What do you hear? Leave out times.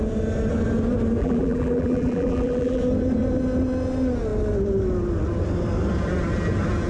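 Onboard sound of a 125cc two-stroke TAG racing kart engine running near full revs.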